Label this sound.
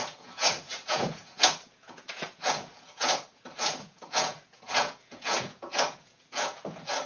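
draw knife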